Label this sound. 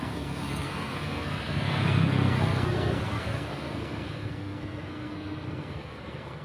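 road traffic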